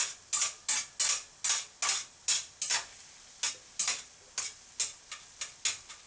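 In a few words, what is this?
spoon in pan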